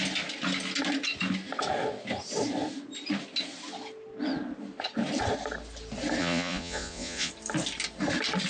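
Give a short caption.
Dense scuffs, knocks and scrapes of someone clambering over rock in a mine tunnel, close to a body-worn camera microphone.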